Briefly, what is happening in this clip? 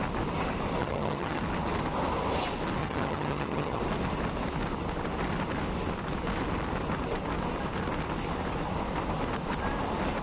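Steady noise of a vehicle travelling along a road, with wind rushing over the microphone.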